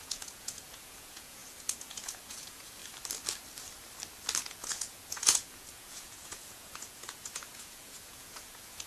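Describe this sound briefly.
Paper mailing envelope being torn open and handled, with irregular crackles and rustles of paper.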